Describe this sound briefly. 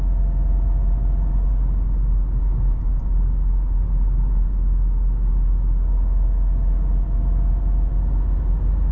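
2002 Opel Omega B 2.2 DTi with its four-cylinder engine running while the car drives: a steady low rumble of engine and road noise, with a faint tone that drifts slowly up and down in pitch.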